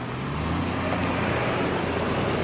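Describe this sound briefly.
Road traffic passing on a busy street: a steady rush of car tyres and engines that swells a few times as vehicles go by.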